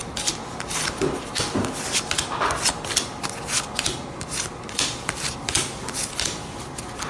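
Playing cards being dealt out by hand: an irregular run of sharp snaps and flicks as the cards come off the deck and land on a woven tablemat.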